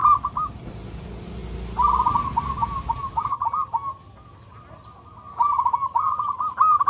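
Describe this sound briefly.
Zebra dove (perkutut) cooing.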